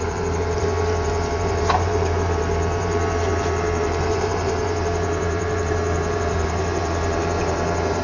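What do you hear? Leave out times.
Homemade bottle vacuum cleaner's small DC motor running steadily: a constant hum with an airy hiss of suction as it picks up foam crumbs.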